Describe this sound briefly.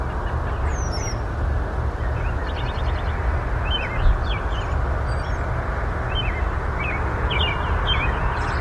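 Birds chirping and calling in short, scattered notes over a steady low hum and outdoor noise.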